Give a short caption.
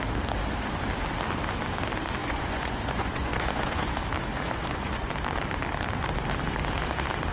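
Steady rain falling, with many small drops pattering on surfaces.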